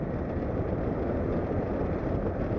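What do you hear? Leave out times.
Wind buffeting an action camera's microphone on a moving motorcycle, over the Honda CB500X's parallel-twin engine, whose faint note drifts up and down in pitch.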